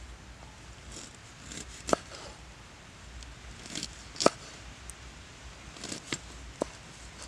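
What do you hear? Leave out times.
A knife slicing limes on a wooden cutting board: irregular sharp knocks as the blade cuts through and strikes the board.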